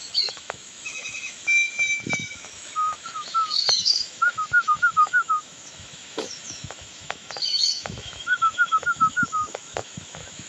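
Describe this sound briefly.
Wild birds calling.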